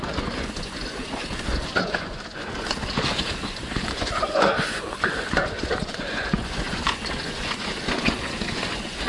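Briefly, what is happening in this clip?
Mountain bike riding down a rough forest trail: tyres and frame clattering over roots and rocks in irregular knocks, over a constant low rumble.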